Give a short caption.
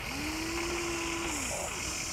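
Huina 1593 RC excavator's small electric motors and gearboxes whining as the boom, arm, bucket and swing are worked.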